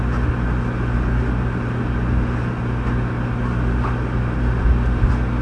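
Steady low hum of a car's engine and tyres heard from inside the cabin while driving at an even speed.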